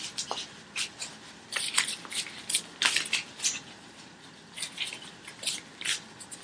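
Tarot cards being handled: faint, scattered papery flicks, ticks and slides of card against card.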